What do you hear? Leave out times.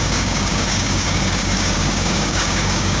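Kamdhenu hopper-model thresher running steadily while threshing: a constant loud mechanical drone with a low hum, as grain streams out of its outlet chute.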